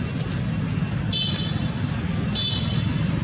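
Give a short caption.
Steady low rumble of motor traffic.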